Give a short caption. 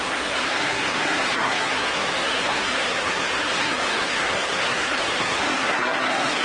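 Steady rush of running water.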